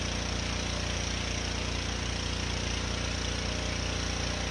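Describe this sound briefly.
Pressure washer running with a steady machine drone and hiss.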